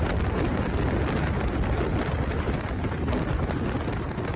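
Wind rushing over the microphone out of the open window of a moving passenger train, over the low rumble of the train running on the track; it eases slightly near the end.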